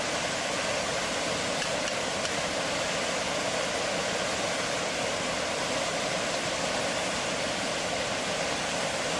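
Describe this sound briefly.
Chopped onions and green chillies sizzling in hot oil in a wok: a steady, unbroken sizzle.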